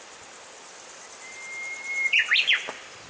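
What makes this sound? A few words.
bird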